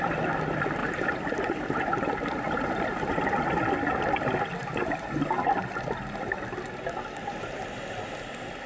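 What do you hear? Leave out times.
A scuba diver's exhaled bubbles gurgling out of the regulator underwater in long bubbling stretches.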